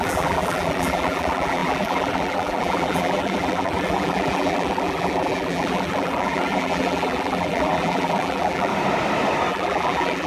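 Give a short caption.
Steam-hauled passenger train led by the three-cylinder LMS Royal Scot class 4-6-0 No. 46100: its coaches clatter past on the rails and the sound fades as the train draws away.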